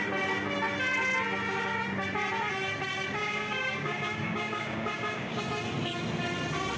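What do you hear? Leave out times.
Multi-tone telolet bus horns playing a fast tune of stepping notes, several tones sounding at once, over a steady engine hum.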